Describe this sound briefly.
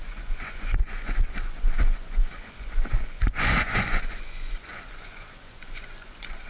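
Footsteps and knocks of someone walking off rocks onto sand and into shallow water.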